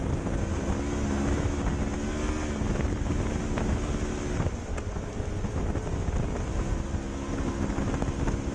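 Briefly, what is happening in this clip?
Polaris RZR XP1000's twin-cylinder engine running under way, its revs rising and easing off a few times, over a constant low rumble with heavy wind on the microphone.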